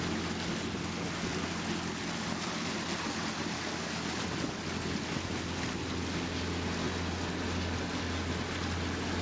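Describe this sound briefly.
A sailboat's inboard engine running steadily, a low even hum under the rush of churning wake water at the stern, with wind noise on the microphone.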